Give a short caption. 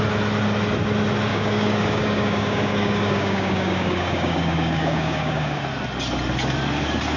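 Caterpillar D6R XL crawler bulldozer's diesel engine running as the dozer pushes soil and brush with its blade. The engine note holds steady.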